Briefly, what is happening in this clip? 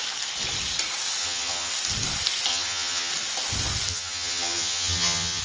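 Chopped onions sizzling in hot mustard oil in a metal kadhai, with a steady frying hiss. A perforated metal spoon stirs them, giving a few faint knocks against the pan.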